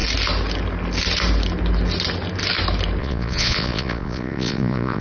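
Kitchen scissors snipping green onion stalks: about seven crisp snips, irregularly spaced and some in quick pairs.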